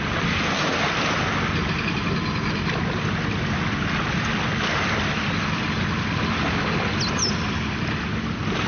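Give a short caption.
Harbour water ambience: a steady low rumble.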